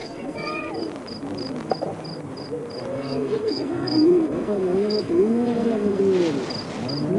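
People talking in the camp in their own language, with an insect chirping steadily in the background about three times a second; the chirping pauses for a couple of seconds midway, then resumes.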